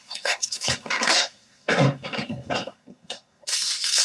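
Cardboard box of hockey card packs being torn open by hand and its wrapped packs pulled out: a run of short crackling, rustling tears with brief pauses.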